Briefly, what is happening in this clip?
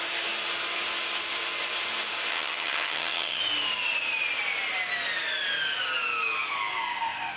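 Bosch GTS 10 J table saw test-run with no load.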